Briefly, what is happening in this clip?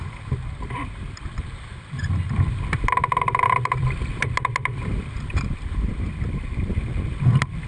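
Dufour 45e racing yacht under way: wind buffeting and water rushing past the hull, with scattered knocks and clicks from the deck gear.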